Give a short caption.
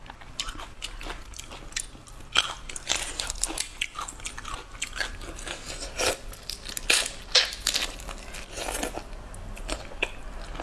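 Close-miked chewing and crunching of a large prawn, with many short, sharp crunchy clicks.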